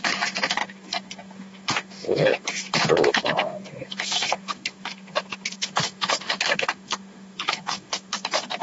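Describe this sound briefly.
Typing on a computer keyboard: quick runs of key clicks in bursts, with a couple of short pauses, over a faint steady hum.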